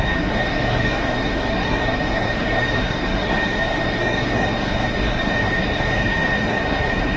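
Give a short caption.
Airbus H145 twin-turbine helicopter in steady cruise flight, heard from inside the cockpit: an unchanging turbine whine with several fixed high tones over a low rotor rumble.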